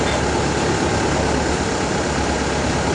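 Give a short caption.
Sailing yacht's inboard diesel engine running steadily at low revs as the boat motors slowly.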